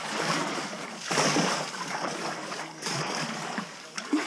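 Kayak paddling: water swishing and splashing off the paddle blades in swells about every second and a half, with a brief sharp knock near the end.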